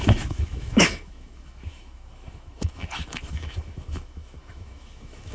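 A small long-haired dog giving two short, sharp vocal outbursts in the first second or so, then quieter scattered clicks and rustles as a hand handles it.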